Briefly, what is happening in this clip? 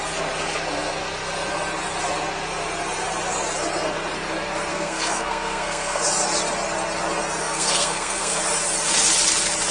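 High-pressure sewer jetter at work: a steady spray hiss of water driven through the hose and jetting nozzle in the drain line, over the steady hum of the 13-horsepower jetter engine.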